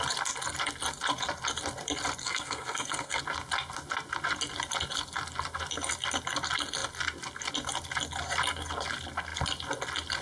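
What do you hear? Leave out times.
Close-miked wet chewing and mouth smacking while eating seafood.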